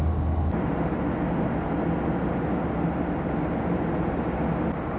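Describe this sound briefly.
Airliner cabin noise in flight: the steady rush of jet engines and airflow.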